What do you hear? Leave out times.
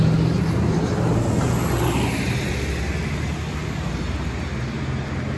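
Road traffic on a busy street: cars passing close by in a steady traffic noise.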